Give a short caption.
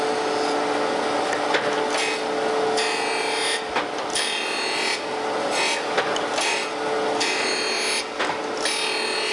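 Landis surface grinder running with a steady hum from its wheel spindle while the table carries straight-edge castings back and forth under the wheel.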